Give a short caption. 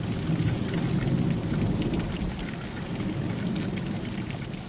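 Heavy rain falling steadily during a thunderstorm.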